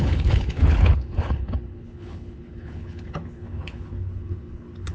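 Small wrench being worked on the bleeder screw of a scooter's front brake caliper: low handling knocks for the first second or so, then scattered light metal clicks.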